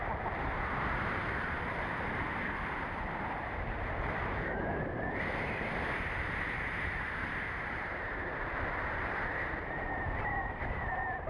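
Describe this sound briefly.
Loud, steady wind noise rushing over the microphone of a pole-mounted camera on a paraglider in flight.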